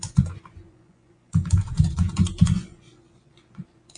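Typing on a computer keyboard: a short flurry of keystrokes just after the start, then a longer rapid run of keystrokes lasting about a second and a half.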